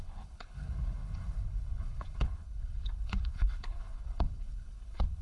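Tennis ball being struck and bouncing in a rally: about five sharp pops over a few seconds, over a low steady rumble.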